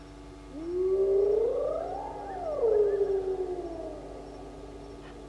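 A wild animal's long howl, about three and a half seconds long. It rises steadily in pitch, then slides back down and fades.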